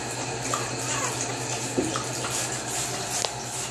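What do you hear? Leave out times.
Young boxer puppies whimpering and yipping in short, high squeaks, scattered through.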